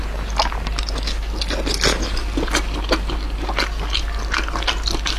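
Close-miked chewing of springy braised chicken combs: a string of short, irregular clicks and soft crunches from the mouth, a few each second.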